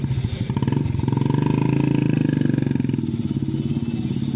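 A small two-wheeler engine running close by. It swells from about a second in and eases off a little after three seconds.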